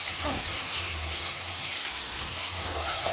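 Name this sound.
frying oil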